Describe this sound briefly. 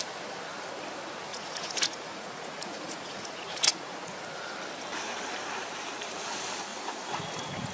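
A wet nylon cast net being handled and picked over by hand at a muddy pond edge: scattered sharp clicks and ticks over a steady outdoor hiss.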